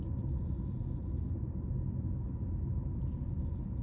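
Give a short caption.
Car driving, a steady low rumble of engine and road noise that swells and eases at times.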